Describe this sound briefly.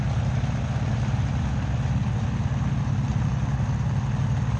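Dassault Flamant's air-cooled SNECMA 12S inverted V12 piston engines running at idle with their propellers turning, a steady low drone.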